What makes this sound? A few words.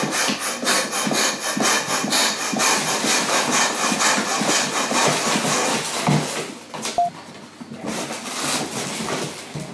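balloon pump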